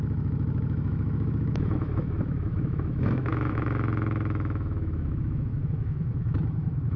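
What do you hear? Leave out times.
Motorcycle engine running steadily while riding, its note rising and falling a little now and then.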